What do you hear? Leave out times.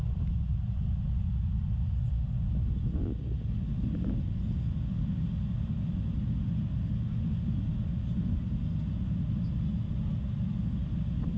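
Small ferry boat's engine running steadily, a loud, even low rumble heard from on board.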